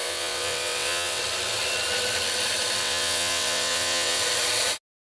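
A gear train of some two dozen small DC motors, meshed through white plastic gears and driving a small fan, runs with a dense, steady whirring whine that climbs slightly in pitch. It cuts off abruptly near the end.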